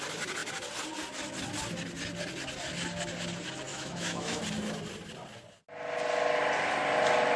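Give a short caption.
A sponge rubbing and wiping liquid across a car's bare tailgate panel, a rough scratchy scrubbing.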